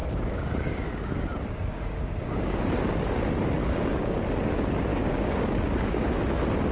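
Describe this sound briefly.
Wind rushing over the microphone of a motorcycle on the move, with the engine running underneath.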